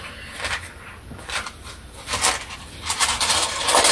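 Rune tiles clicking against each other inside a small cloth pouch as a hand rummages to draw one. A few soft isolated clicks give way, about three seconds in, to a quicker, louder run of clicking and rustling.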